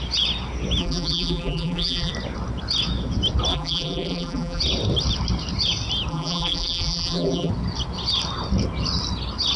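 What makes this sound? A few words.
eagle chick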